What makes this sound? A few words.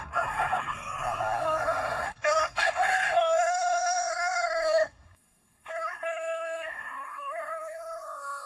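rooster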